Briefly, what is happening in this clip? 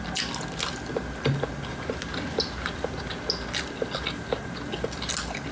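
Close-up mouth sounds of a person eating chicken curry and rice by hand.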